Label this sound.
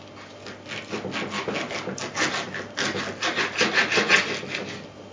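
knife cutting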